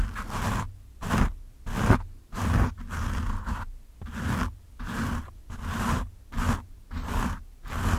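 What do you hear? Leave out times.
Fingertips scratching roughly over a foam microphone windscreen, close on the mic: a quick, irregular run of short raspy scratches with a deep rumble under them.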